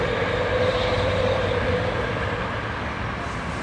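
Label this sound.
diesel locomotive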